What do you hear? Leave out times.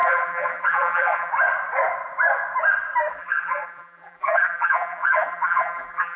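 A pack of hunting hounds baying on a running deer chase.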